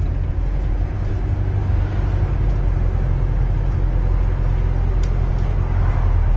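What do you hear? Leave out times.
Inside an Alexander Dennis Enviro400H MMC hybrid double-decker bus on the move: the drivetrain's steady low drone with road noise, and a few faint clicks.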